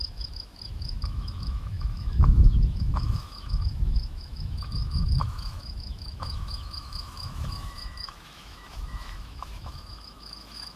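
Crickets chirping in a fast, even pulse over a low rumble that swells and fades. A thin, high steady whine starts and stops several times, with a few faint clicks.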